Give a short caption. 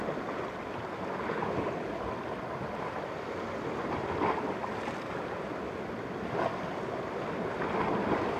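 Sea waves washing against the rocks at the foot of the cliff, with wind on the microphone. The water swells up and falls back several times.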